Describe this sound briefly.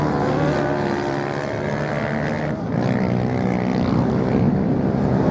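Several off-road motorcycle engines racing on sand, overlapping, their pitch rising and falling as the bikes accelerate and slow round the corners.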